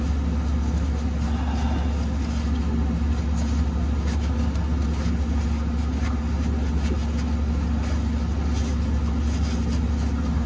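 Steady low mechanical hum holding one pitch, with a few faint clicks from hand work.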